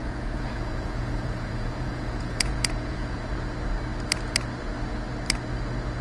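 Computer mouse button clicked: three quick double-clicks a few seconds apart, then a single click near the end, over a steady low hum and hiss.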